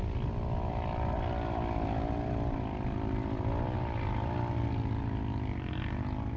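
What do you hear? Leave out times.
A dirt bike engine revving hard up a steep sand hill climb, its pitch rising and falling continuously as the rider works the throttle in the loose sand. Underneath it is the low, steady idle of a nearby two-stroke dirt bike.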